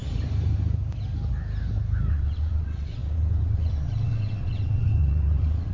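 Low, pulsing rotor thrum of a formation of four distant helicopters, swelling about halfway through and again near the end. Faint bird chirps sound over it.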